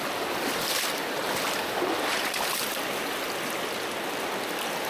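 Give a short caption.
Trout stream water rushing steadily.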